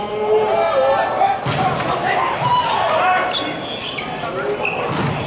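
Volleyball rally in an indoor arena: the ball is struck hard on the serve about two seconds in and hit hard again near the end, with players' shouts and voices echoing around the hall.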